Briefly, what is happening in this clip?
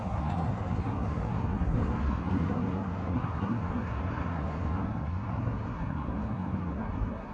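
Finger Lakes Railway freight train rolling slowly through a road crossing.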